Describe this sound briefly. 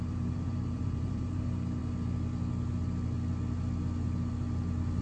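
Central air conditioner's outdoor condensing unit running on R-410A, its compressor and condenser fan giving a steady hum. The system reads very high superheat and very low subcooling: slightly undercharged.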